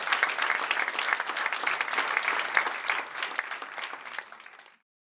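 Audience applauding: many hands clapping at once, thinning out in the last second or so, then cutting off suddenly near the end.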